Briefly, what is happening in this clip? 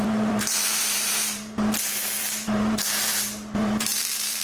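MIG welding a steel gusset onto a truck steering spindle.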